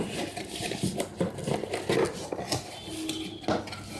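Cardboard product box being handled and opened: rustling and tapping of the carton and its flaps, with a few sharp knocks, the loudest about two seconds in.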